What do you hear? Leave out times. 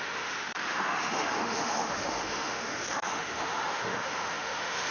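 Steady hiss of tyres on a wet road.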